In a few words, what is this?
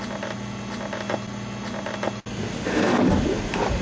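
laugh track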